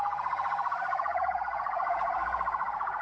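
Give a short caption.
Ambulance siren sounding a fast, warbling wail as the ambulance drives past.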